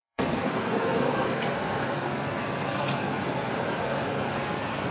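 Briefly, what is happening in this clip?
Steady loud mechanical noise from workshop machinery, with a few faint clicks.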